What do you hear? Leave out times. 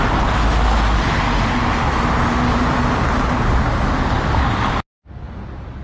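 Road traffic on a wet street.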